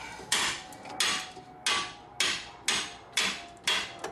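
Steady hammer blows, metal on metal, on a 2010 Nissan Rogue's front suspension: about eight even strikes, a little under two a second, each with a short metallic ring. The hammering knocks the lower control arm's ball joint stud free of the steering knuckle.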